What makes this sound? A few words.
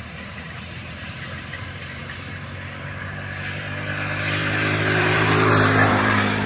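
engine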